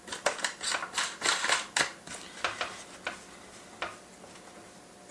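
Hard plastic clicks and knocks from a Garmin fish finder's mounting bracket being handled and its side knob turned. They come in quick succession at first, then only a few scattered ones.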